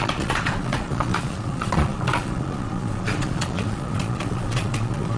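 Paper being handled: a rolled paper tube pushed and slid inside a paper barrel, giving irregular light clicks and rustles over a steady low hum.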